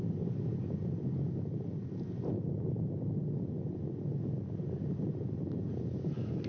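Steady low rumbling noise with no breaks, like wind buffeting a microphone, from the outdoor camera footage of the volcano. There is a faint brief click about two seconds in.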